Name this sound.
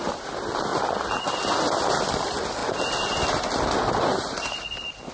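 beeper collar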